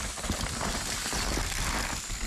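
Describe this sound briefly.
A downhill mountain bike riding down a dirt track and past.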